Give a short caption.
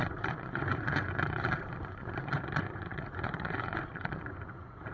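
A 7¼ inch gauge miniature railway train running along the track: steady running noise from the locomotive with its steel wheels clattering on the rails, full of sharp clicks, swelling louder several times.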